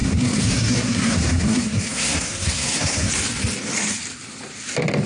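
Wind buffeting the microphone: a loud, uneven low rumble that falls away about three and a half seconds in, with a short rustle near the end.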